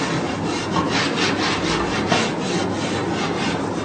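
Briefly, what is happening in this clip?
Hands rubbing and handling a rattan dining chair's seat and frame: a run of short rubbing and rustling strokes.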